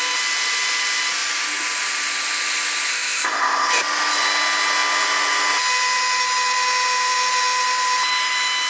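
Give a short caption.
Shaper Origin handheld CNC router spindle running at high speed with a steady whine, its engraving bit cutting lettering into a wooden slab.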